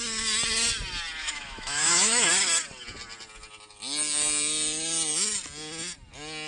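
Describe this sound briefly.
HPI Baja 1/5-scale RC buggy's two-stroke petrol engine revving up and down in repeated loud bursts, dropping back to a lower, quieter running pitch between them.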